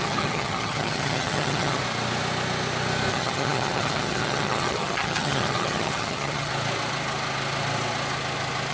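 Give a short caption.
Forklift engine running under load as it pushes a traction engine along on skates.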